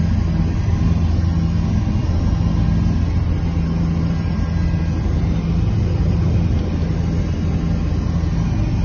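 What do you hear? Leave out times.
Helicopter's engine and rotor running steadily, heard from inside the cabin as an even low hum under a broad rushing noise.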